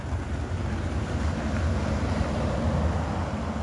Sound effects > Vehicles
Bus sound in Tampere Hervanta Finland